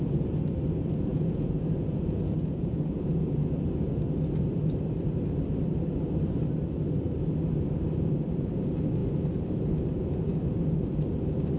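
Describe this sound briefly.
Steady cabin noise of an Airbus A320 in flight: a constant, deep rush of engine and airflow noise with a steady low hum, heard from a window seat over the wing.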